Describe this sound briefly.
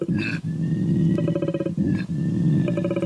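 Koala bellowing.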